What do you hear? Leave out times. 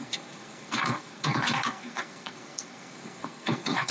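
Computer keyboard typing: several quick runs of keystrokes separated by short pauses.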